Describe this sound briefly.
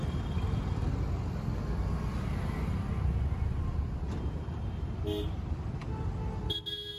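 Diesel engines of a convoy of Preet 987 combine harvesters rolling past in mixed road traffic, a steady low rumble.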